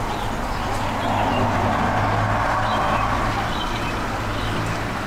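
A road vehicle passing by, its sound swelling to a peak around the middle and then fading away.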